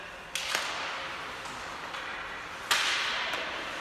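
Ice hockey play sounds: a sharp crack of stick and puck about half a second in and a louder crack near three seconds, each followed by a hiss that fades slowly in the echo of the rink.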